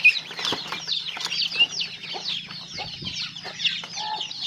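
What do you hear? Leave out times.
Young poultry peeping in a crowd.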